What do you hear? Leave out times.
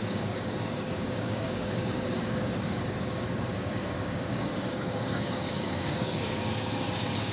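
Turboprop engines of a Canadair water bomber running close by.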